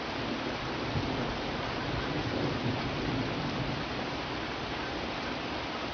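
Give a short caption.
Steady rain falling in a thunderstorm.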